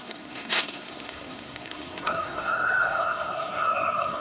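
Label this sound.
rooster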